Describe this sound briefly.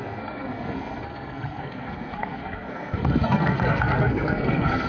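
Underwater sound of scuba regulator breathing.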